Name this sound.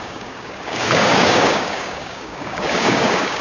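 waves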